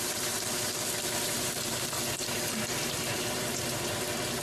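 Crumbled sausage, diced tomato and onion sizzling in a hot nonstick skillet as milk is poured in. The sizzle is steady and eases off slightly, with a few faint ticks.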